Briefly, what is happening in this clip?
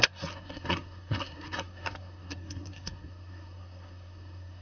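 Hex driver and small metal parts clicking and clinking as screws are driven into a brass steering knuckle on an RC crawler's front axle.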